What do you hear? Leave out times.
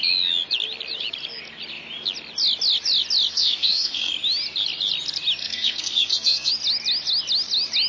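Dense chorus of songbirds singing, many quick chirps and trills overlapping without a break.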